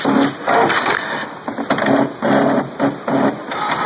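Brother MFC-J825DW inkjet all-in-one printer running its internal mechanism in a string of short whirring pulses, a few a second, while busy processing.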